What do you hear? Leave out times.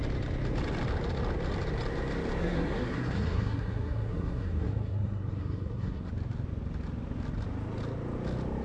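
Motorcycle engine running while riding: a steady drone with a high whine that dips in pitch a few times, over a constant rush of noise.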